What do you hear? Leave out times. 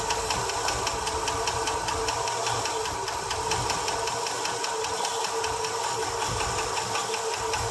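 International Harvester 392 V8 running on fuel poured by hand into its four-barrel carburetor, with a light, fast, even lifter tick over the steady engine note. The tick comes from hydraulic lifters that have bled down after sitting and still need to pump back up.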